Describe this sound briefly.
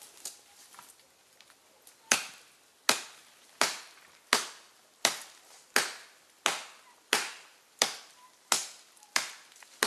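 Steady chopping into wood with a hand-held blade.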